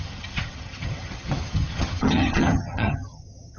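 A desk being searched: faint ticks and taps, then a louder run of clunks and rustling about two seconds in as drawers and papers are handled.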